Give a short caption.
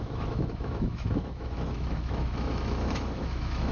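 Safari vehicle's engine idling with a steady low rumble, broken by scattered clicks and knocks.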